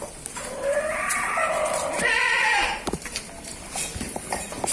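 Kodi goat kids bleating: a first call about a second in, then a louder, quavering bleat near the middle, followed by light scattered clicks and knocks.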